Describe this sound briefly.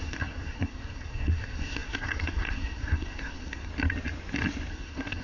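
Sailboat under sail in open-ocean trade winds: steady wind rumble on the microphone over the rush of water along the hull, with irregular knocks and slaps as waves strike the boat.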